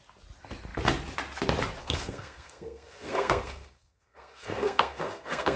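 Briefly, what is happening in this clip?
A whippet puppy scratching and tearing at a flat sheet of corrugated cardboard with paws and teeth, the cardboard scraping and rustling against the floor. It comes in three bursts with short silences between them.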